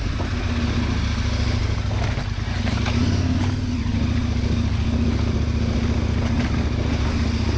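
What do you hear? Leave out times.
Adventure motorcycle engine running at a steady low pace on a rocky dirt track.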